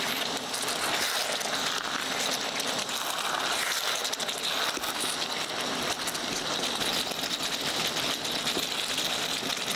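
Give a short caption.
Soybean meat, onion and carrot sizzling and bubbling in sauce in a wok while being stirred with a spatula.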